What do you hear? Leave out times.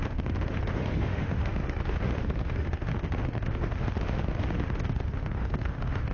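Steady wind rumble buffeting the microphone, mixed with water rushing along the hulls of a Tornado racing catamaran under sail.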